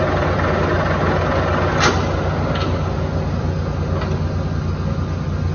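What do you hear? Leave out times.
Clausing Colchester engine lathe running with a steady low hum while its spindle is stopped and restarted with the control levers.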